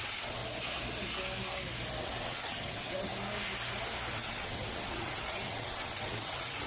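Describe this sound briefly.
Airbrush hissing as it sprays paint onto a T-shirt. The hiss swells and eases over and over as the artist works the trigger.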